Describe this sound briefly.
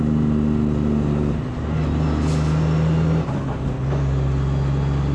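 Kenworth C509 heavy-haul truck's diesel engine running under way. Its note steps down and back up several times.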